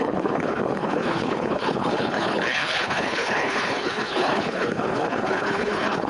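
Several 50cc two-stroke motocross bikes racing, their engines revving and overlapping, rising and falling in pitch as the riders work the throttle around the course. One nearby bike revs up sharply about two and a half seconds in.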